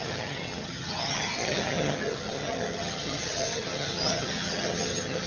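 Electric radio-controlled stock buggies whining faintly, their pitch rising and falling as they run the track, over voices and a steady low hum.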